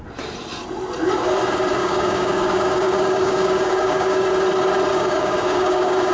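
WEN BA3959 9-inch benchtop band saw's 2.8-amp belt-driven motor starting up unloaded, building up to speed over about a second, then running steadily. It is slow to start, which the owner wonders may come from the blade tension being set too tight.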